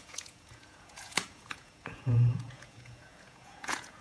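Thin plastic bag crinkling with sharp little ticks as a knotted takeaway bag of broth is worked open by hand. A short low hum comes just past halfway and is the loudest sound.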